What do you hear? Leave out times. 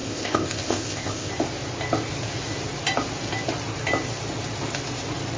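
Chopped onion and green chillies sizzling in oil in a pot, a wooden spatula stirring and scraping with frequent light taps against the pot.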